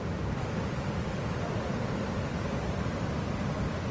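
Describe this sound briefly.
Steady rushing roar of a large tiered waterfall and the whitewater river churning below it.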